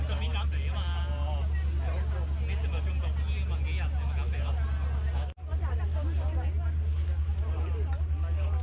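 Boat engine running with a steady low drone, with people talking over it. The sound drops out briefly about five seconds in.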